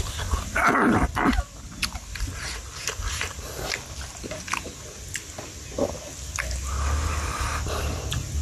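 A man eating rice and smoked pork by hand: chewing and wet mouth smacks, with many short clicks. A louder double burst comes about half a second in.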